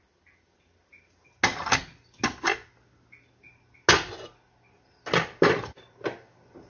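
Stainless-steel stove-top pressure cooker lid being twisted free and lifted off once the pressure is released: a series of about eight sharp metal clicks and clanks, the loudest about halfway through.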